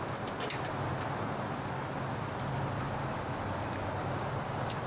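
A few light metallic clicks, the loudest about half a second in, from a hand pop rivet gun being squeezed to crimp a threaded insert into thin material. Under them, faint outdoor ambience with a low hum and a few short high chirps.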